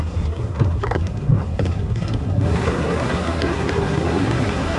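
A car running, with a steady low engine hum. About two seconds in, a broader steady hiss joins it, as of the car moving along the road.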